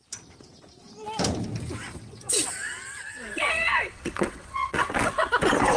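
About a second of silence, then a sharp knock and a person's voice crying out, with several more knocks near the end.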